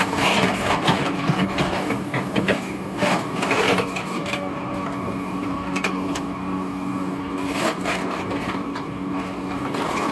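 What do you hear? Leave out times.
Caterpillar 428F backhoe loader's diesel engine running steadily under hydraulic load, with a constant whine and repeated clanks and scrapes from the bucket digging earth and stones in a trench.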